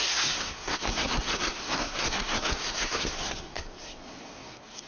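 Nylon shell of a Snugpak sleeping bag rustling and crinkling as it is handled and spread out by hand. The rustles come thick and fast, then die down about four seconds in.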